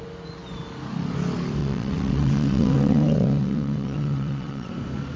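Street traffic of motor scooters and a car, engines running close by; one engine hum swells loudest around the middle, then fades as it pulls away.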